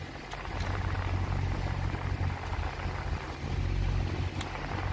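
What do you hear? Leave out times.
A boat engine running while motor sailing.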